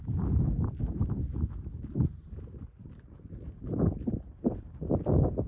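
Wind buffeting the microphone in irregular gusts, with a deep rumble, easing off around the middle and picking up again after about four seconds, over footsteps on short grass.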